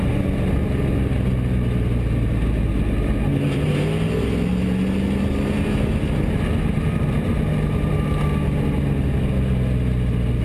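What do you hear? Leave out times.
Bomber-class dirt track stock car's V8 engine heard from inside the cockpit, loud throughout.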